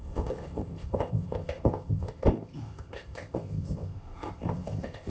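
Handling noise: scattered light knocks, clatter and rubbing, over a steady low hum.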